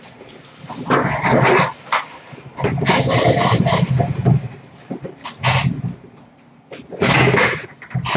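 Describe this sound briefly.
Hockey trading cards being handled and flipped through by hand.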